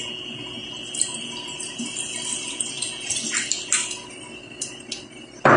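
Fish sauce poured from a bottle into a large pot of pork pieces, a thin trickle with a few small clicks. A short, louder thump comes near the end.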